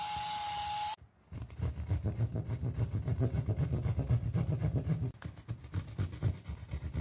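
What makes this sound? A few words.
drill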